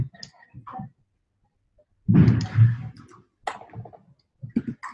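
Computer mouse clicking a few times, short sharp clicks, while an item is picked from a dropdown list. A louder, noisy sound lasting under a second comes a little over two seconds in.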